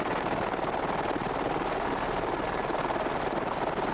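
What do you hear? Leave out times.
Steady drone of a helicopter's engine and rotors with a rush of wind noise, heard from the aircraft filming the scene.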